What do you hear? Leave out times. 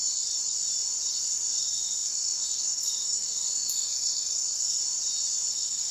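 A dense, steady, high-pitched chirring of an insect chorus, unbroken throughout, with a slight regular pulse in it.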